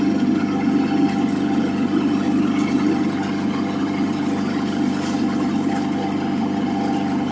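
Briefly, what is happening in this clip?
Generator engine running steadily, a constant low hum, with a few faint clicks over it.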